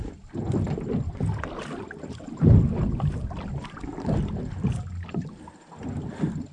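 Wind buffeting the microphone in uneven low gusts, over the wash of sea water around a small boat.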